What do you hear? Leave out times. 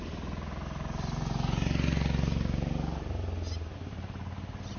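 Vehicles coming downhill pass close by one after another on a wet road, their engine rumble and tyre hiss swelling and fading.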